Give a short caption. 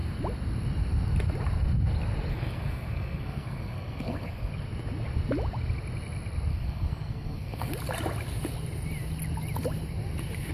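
Small splashes and water movement at a pond's surface, with a low wind rumble on the microphone.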